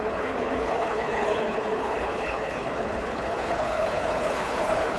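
Autorack freight cars rolling past at speed: a steady, loud rush and rumble of steel wheels on rail, with a faint wheel squeal held over it.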